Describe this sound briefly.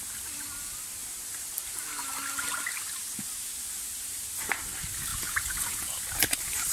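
Gentle river water trickling and sloshing around an inflatable vinyl pool float.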